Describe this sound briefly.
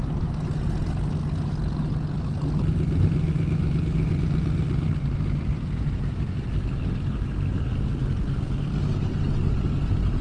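Performance powerboat engines running at low speed, a steady deep rumble with slow shifts in pitch.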